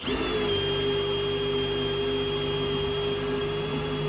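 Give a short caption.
Power drill running steadily at full speed with a high whine as a 6 mm Milwaukee Shockwave titanium bit bores through 10 mm thick metal.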